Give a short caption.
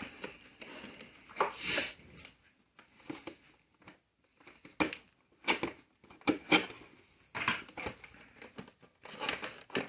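Cardboard and plastic toy packaging being opened by hand.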